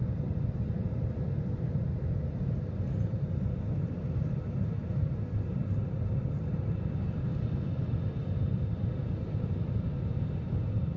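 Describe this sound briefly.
Airbus A320 jet engines and rushing air heard from inside the cabin during the climb after takeoff: a steady low roar with a faint steady hum above it.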